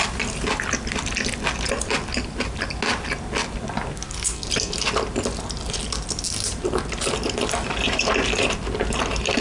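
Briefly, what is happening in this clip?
A person chewing food close to the microphone with her mouth closed: many irregular wet smacking clicks.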